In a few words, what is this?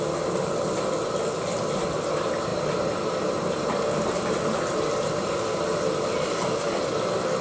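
tap water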